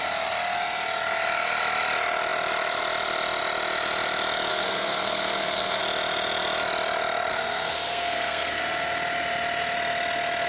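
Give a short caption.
Air compressor running steadily, filling a motorcycle tire to force its bead to seat on the rim.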